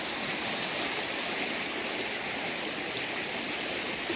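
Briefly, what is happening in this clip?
Shallow river water flowing and rippling steadily over stones.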